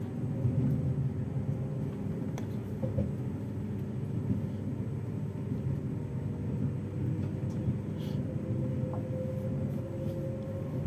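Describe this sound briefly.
Z 20781, a Z 20500-series (Z2N) double-deck electric multiple unit, running with a steady low rumble and several steady tones from its traction equipment, and fainter whining tones that slowly rise in pitch.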